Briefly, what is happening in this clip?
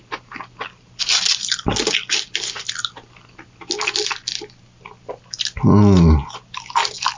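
Close-miked chewing and crunching of a mouthful of food, with wet, crackly bites and mouth noises.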